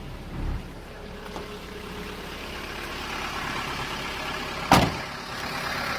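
Toyota 14B 3.7-litre four-cylinder diesel engine of a 1994 Toyota Dyna fire truck idling steadily. A low thump comes under a second in, and the cab door is shut with a sharp bang about five seconds in.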